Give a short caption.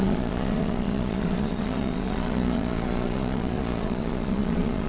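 Turbofan jet engine running with a deep, steady rumble.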